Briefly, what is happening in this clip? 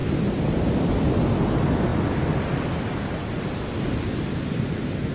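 Sea surf washing onto a shore.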